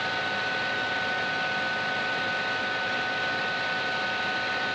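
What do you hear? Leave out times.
Cabin noise inside a Sikorsky S-76 twin-turbine helicopter in flight: a steady rush of rotor and engine noise with several high, steady turbine whine tones.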